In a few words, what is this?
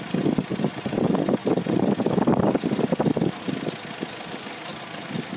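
forklift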